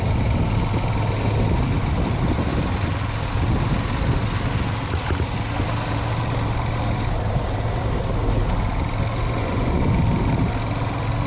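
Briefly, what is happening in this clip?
Motorcycle engine running steadily under way, heard from a camera on the rider's helmet, with road and wind noise over it.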